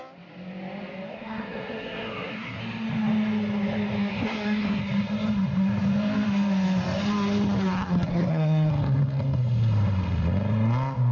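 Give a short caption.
Ford Escort Mk1 historic rally car's four-cylinder engine revving hard through the bends, its pitch rising and falling again and again with gear changes and lifts off the throttle, with tyres squealing at times.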